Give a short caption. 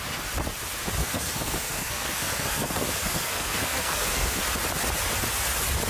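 Hurricane wind blowing hard against the microphone, mixed with driving rain.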